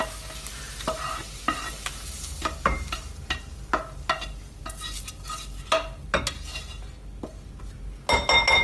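Cooked minced beef and onions being scraped out of a non-stick frying pan into a bowl with kitchen tongs: scattered light scrapes and clicks, with a faint sizzle dying away at first. Near the end comes a fast run of ringing taps, about seven a second.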